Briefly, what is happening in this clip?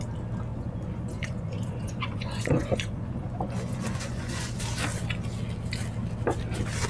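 Wet chewing, smacking and sucking mouth sounds of people eating gelatinous stewed ox feet (balbacua) by hand.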